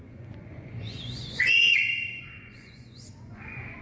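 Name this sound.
lory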